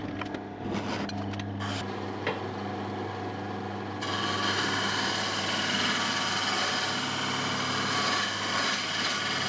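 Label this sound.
wood lathe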